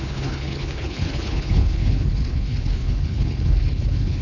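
Heavy rain beating on a moving car's windshield and body, heard from inside the cabin over the running car. About a second in, a low rumble swells and stays louder.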